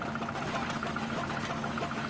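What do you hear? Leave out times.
Vintage stationary engine running steadily with a rapid even beat, driving belt-driven threshing machinery.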